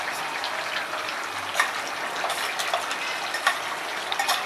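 Chicken and masala sizzling in a kadai: a steady frying hiss, with a few light clicks of the metal slotted spoon against the pan.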